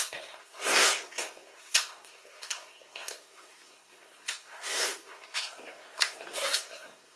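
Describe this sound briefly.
Close-up eating sounds of someone eating grilled chicken and squid with rice by hand: wet chewing and lip-smacking in irregular clicks and smacks, with a couple of longer noisy bursts.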